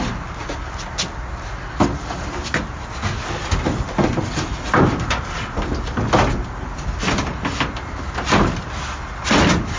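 Wooden knocks and thumps as a wooden shelf tray is handled and fitted into a beer-table frame: about a dozen irregular impacts, the loudest about five seconds in and again near the end.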